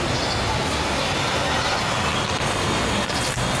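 Steady outdoor background noise with a low rumble of wind on the microphone, and a faint click about three and a half seconds in.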